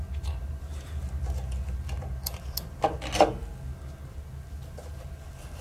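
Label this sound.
metal tool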